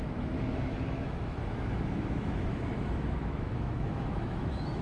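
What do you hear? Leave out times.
Steady road traffic noise from passing motor vehicles.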